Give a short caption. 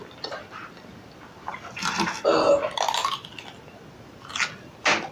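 Close-up eating sounds: chewing and crunching into raw red radish.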